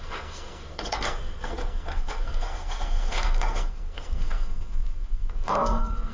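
Small metallic clicks and scrapes of a 5 mm T-handle Allen key turning bolts as they are done up tight on a motorcycle's rear fender bracket. A louder clink with a short ring comes near the end.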